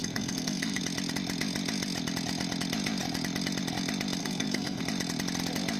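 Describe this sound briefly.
Husqvarna two-stroke chainsaw running.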